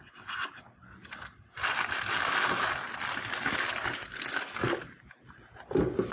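Clear plastic bag around a rifle scope crinkling as the bagged scope is handled and lifted out of its box, in two stretches: from about one and a half seconds in, then again after a short pause near the end.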